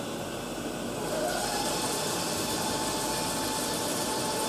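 CNC mill-turn machine running, its workpiece spindle turning: a steady machine hum and hiss, with a whine that rises about one and a half seconds in and then holds steady.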